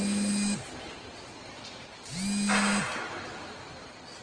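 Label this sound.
electric motor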